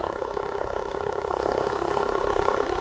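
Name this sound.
tire inflator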